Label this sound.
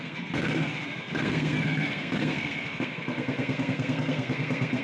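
motorcycle engine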